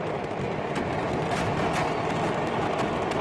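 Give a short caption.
A burning stockpile of fireworks going off at once: a loud, unbroken crackle of countless small explosions.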